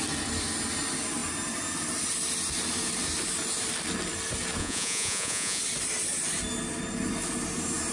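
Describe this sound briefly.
A vacuum cleaner runs with its hose on a vacuum-storage bag, sucking the air out of stuffed toys packed inside: a steady hiss of air over a low motor hum, with louder stretches of high hiss several times as the bag draws down.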